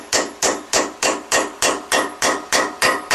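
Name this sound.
hammer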